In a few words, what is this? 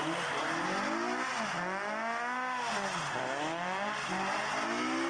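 car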